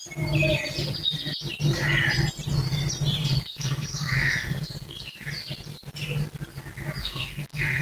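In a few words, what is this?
bird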